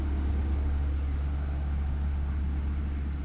馬武督, Mawudu, Guanxi Township - Evening in the mountains
Evening in the mountains, Cicadas and birds
Hsinchu County, Taiwan, August 2017